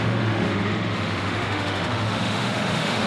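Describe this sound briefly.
Several demolition derby cars' engines running loudly at once, a steady dense din with no single crash standing out.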